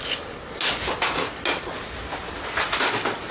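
A few faint, sharp clinks and taps of a fork, plate and small bowl being handled on a countertop, with quiet handling noise between them.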